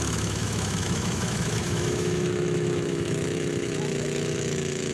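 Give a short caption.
A red International Harvester garden tractor's engine runs steadily under load as it pulls a weight-transfer sled.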